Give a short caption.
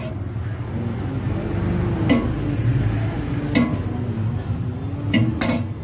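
A steel ladle scooping chhole from a large steel pot, with five sharp clinks of metal on the pot rim and foil bowl. Under it runs a steady low rumble of street traffic and a faint wavering hum.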